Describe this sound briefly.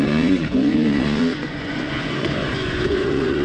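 Off-road motorcycle engine revving, its pitch climbing, holding and dropping a few times as the throttle is opened and closed.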